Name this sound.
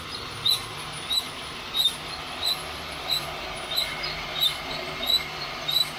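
coffee roaster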